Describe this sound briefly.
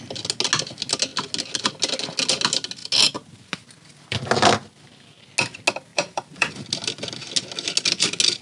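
Small screws and metal pump parts being handled: irregular clicks, ticks and scratches as the screws holding the pump head are taken out and set down and the head is worked loose by hand.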